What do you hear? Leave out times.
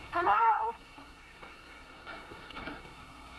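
A quick run of about eight sharp knocks on a pane of glass.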